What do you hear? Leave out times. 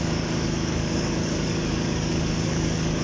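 Steady low mechanical hum holding one pitch throughout, with a faint steady high-pitched hiss above it.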